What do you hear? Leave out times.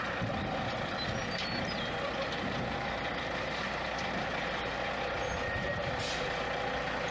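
Caterpillar 3406 14.6 L inline-six turbo diesel in a dump truck, running steadily and growing gradually louder.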